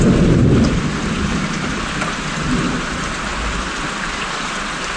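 A low roll of thunder that fades away about a second in, over steady falling rain.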